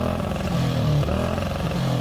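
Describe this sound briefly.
Jawa 350 OHV single-cylinder four-stroke motorcycle engine running as the bike is ridden up close under throttle.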